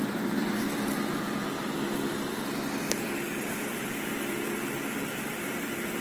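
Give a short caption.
1989–90 Trane Weathertron packaged heat pump running: a steady hum with the rush of its fan-blown air.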